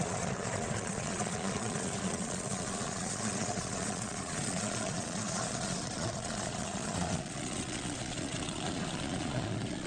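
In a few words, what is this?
boat engine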